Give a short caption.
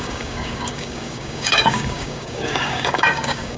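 Steel pry bar levering and knocking against the rusted cylinder head cover of a 1937 Porter 0-4-0T steam locomotive, working it loose.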